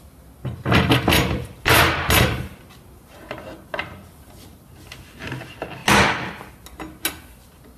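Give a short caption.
A plywood lid is set down on a wooden crate with a few knocks.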